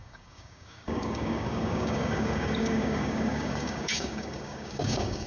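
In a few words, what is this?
battle rope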